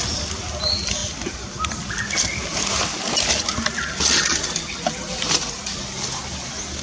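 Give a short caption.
Outdoor ambience: scattered short chirps and small clicks over a steady low rumble.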